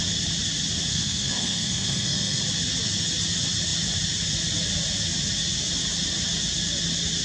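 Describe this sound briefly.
Steady chorus of insects: a constant high-pitched shrilling that never breaks or changes.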